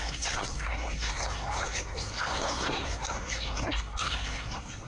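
Shallow pond water splashing and sloshing in irregular bursts as a barefoot child wades and grabs at fish by hand, the splashes thinning out near the end.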